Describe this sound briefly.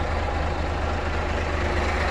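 Mercedes 1617 truck's diesel engine idling steadily, a low even hum, heard from inside the cab.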